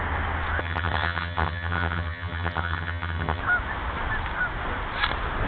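Distant flock of geese honking, many short calls overlapping throughout. Low rumbling of wind on the microphone comes in near the end.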